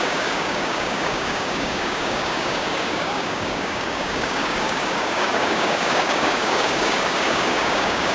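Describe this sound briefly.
Surf and breaking waves rushing steadily.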